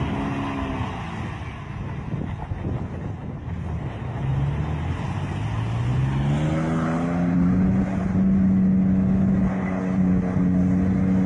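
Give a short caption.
Off-road jeep's engine revving hard while it drives through deep mud and water.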